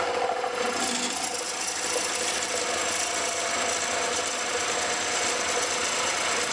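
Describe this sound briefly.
Curved coring knife of a Oneway coring system cutting deep into a spinning wooden bowl blank on a lathe.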